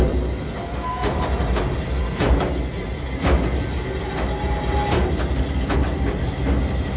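A tractor-driven Joskin Tornado M1012V manure spreader running: a steady low engine rumble under irregular metallic clanks and knocks, about one or two a second, with brief squeaks of metal on metal.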